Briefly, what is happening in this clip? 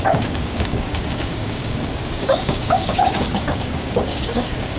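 Border collie puppies giving small whimpers and yips now and then, with scratching and rustling of paws and toys on the floor.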